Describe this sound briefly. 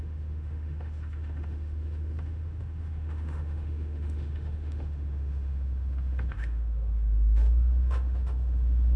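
Motor grader's diesel engine running steadily under load, a deep drone that grows louder as the machine comes close.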